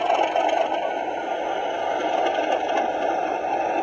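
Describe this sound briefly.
Class 37 diesel locomotive model's DCC sound decoder playing the diesel engine sound through its small onboard speaker as the model runs.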